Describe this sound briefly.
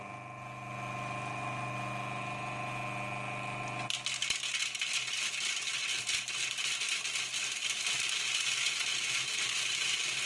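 Food processor switched on, its motor humming steadily while it grinds peanuts into peanut butter.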